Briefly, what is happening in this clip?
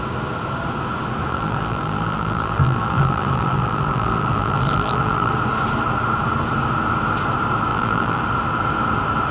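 Interior noise of a moving Melbourne tram: a steady rumble of wheels and running gear under a constant high tone.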